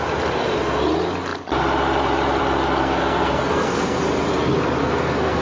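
Tractor engine running steadily, with a brief break about one and a half seconds in.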